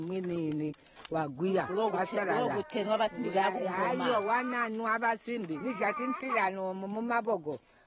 Sikalenge, Binga, Zimbabwe - Our life as women of the Great River...
Lucia Munenge visits and interviews three old ladies who live together as they were married to the same husband. Ester Muleya describes the lives of women and girls, when the BaTonga were still living at the Zambezi river. She was a girl at the time of their forceful removal from the river by the colonial government in 1957. She describes the two farming season, the Batonga used to follow at the river and the staple crops they used to plant: Maize, pumpkin and Tonga beans near the river; Millet, Maize and Sorghum far away from the river when it was flooding during the rainy season. Ester mentions and recounts the process of purifying cooking oil from roasted and pounded pumpkin seeds; using either the powder directly in cooking or, boiling the powder in water to extract the oil. Ester describes the bead ornaments which the BaTonga women and girls used to be wearing - necklaces, bungles and earrings – especially when dancing and singing.
31 October 2016, 17:30